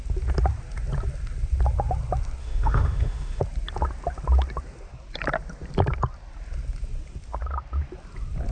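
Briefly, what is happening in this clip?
Water rumbling and gurgling against an underwater camera's housing just below the surface: a heavy low rumble with frequent irregular knocks and crackles.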